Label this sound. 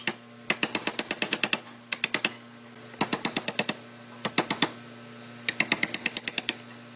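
power tool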